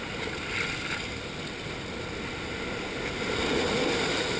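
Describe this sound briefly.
Small waves breaking and washing over flat reef rock at the shoreline.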